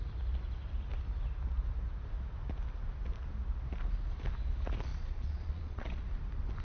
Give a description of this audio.
soundmap: köln/ nrw, friedenspark morgens, gehweg sued, project: social ambiences/ listen to the people - in & outdoor nearfield recordings